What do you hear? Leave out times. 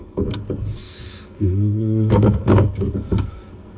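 Hands and tongue-and-groove pliers working a plastic sink-drain P-trap: scattered clicks, knocks and rattles of the tool against the pipe fittings.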